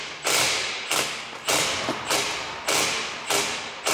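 A steady run of sharp thuds, about one every 0.6 seconds, each ringing out briefly in an echoing space.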